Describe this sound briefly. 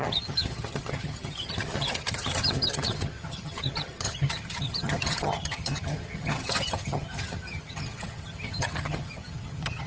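Three-day-old quail chicks peeping faintly: many short, high cheeps scattered throughout, with occasional light clicks.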